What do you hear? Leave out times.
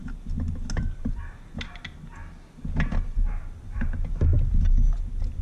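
Irregular metal clinks and taps of a piston and piston ring compressor being worked into a cylinder of a Mercury Thunderbolt 500 outboard powerhead block.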